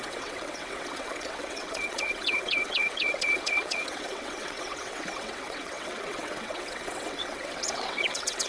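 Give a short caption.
Steady babble of a small stream with birds singing over it: scattered short chirping phrases and a few quick trills.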